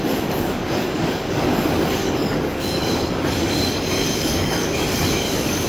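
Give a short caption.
An R142A subway car running, heard from inside the car: a steady rumble of wheels on rail.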